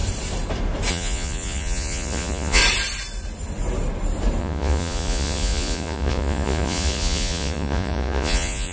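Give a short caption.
Freight train of enclosed car-carrier wagons rolling steadily past at close range.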